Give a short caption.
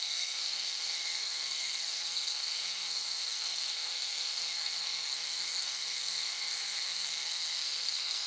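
Angle grinder grinding a forged steel bar round.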